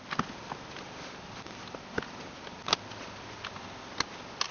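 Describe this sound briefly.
LEGO bricks being handled and pressed onto plates: scattered sharp plastic clicks and light taps at irregular intervals over a faint hiss.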